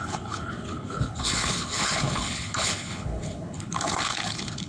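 Hands pressing and packing loose soil around a sapling's roots inside a cut-down plastic container: gritty crunching and rustling of soil against plastic, in two louder spells, about one and a half seconds in and again near four seconds, with a few small clicks between.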